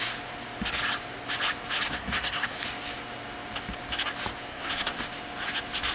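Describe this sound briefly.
Handwriting.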